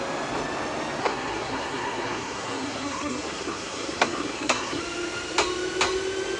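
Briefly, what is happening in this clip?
JR 381 series electric train pulling away.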